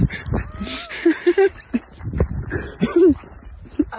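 Dog giving a few short whines and yelps while playing in snow, one thin whine about a second in, with low thumps of wind and handling on the microphone.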